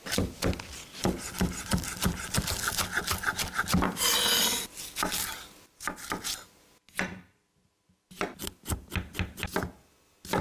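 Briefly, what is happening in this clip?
Kitchen knife chopping and slicing on a wooden cutting board, sharp knocks coming singly and in quick runs.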